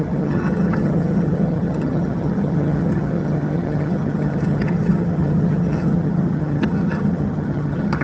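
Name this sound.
engine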